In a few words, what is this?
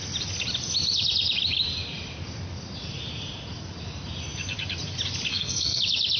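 animal call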